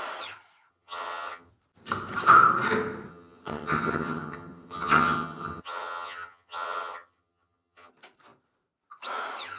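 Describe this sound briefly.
Battery-powered radial press tool whirring as it crimps press fittings onto multilayer aluminium composite water pipe.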